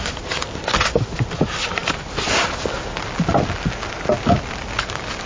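Wooden logs knocking as they are laid onto a log chair frame, a scatter of short sharp knocks, the loudest about three, four and five seconds in, with rustling and footsteps on the forest floor between them.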